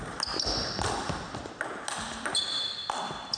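Table tennis rally: the ball clicking sharply off the bats and the table at an irregular pace, with high squeaks of shoes on the sports hall floor.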